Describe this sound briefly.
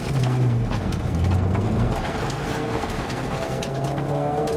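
Untuned rally car engine at hard throttle, heard from inside the cabin: the revs climb and drop over and over with gear changes and lifts. Gravel clatters against the underbody.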